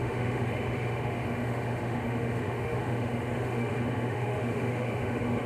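Electrolux LTE09 top-load washing machine running, a steady motor hum with a constant low tone.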